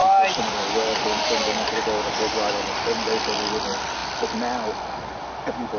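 A bunch of track bicycles riding past with a tyre-and-chain hiss that fades as the riders move away. A short loud shout comes just after the start, with faint talk throughout.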